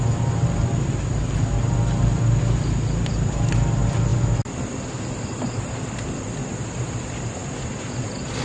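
Insects chirring steadily in a high, unbroken drone. Under it a low hum fills the first half and stops abruptly about halfway through.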